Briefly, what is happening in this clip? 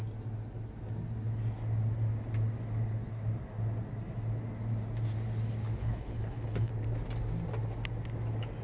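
Steady low hum and rumble inside a moving cable-car gondola as it travels along its cable.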